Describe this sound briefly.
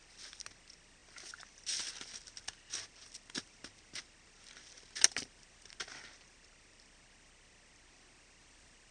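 Young moose feeding at a salt lick and shifting their hooves in snow close to the trail camera: quiet, scattered crunches and clicks.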